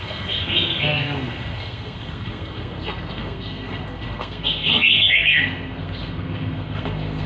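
Two short runs of high-pitched, falling chirping calls from a small animal, one about half a second in and a louder one about four and a half seconds in, over a faint low steady hum.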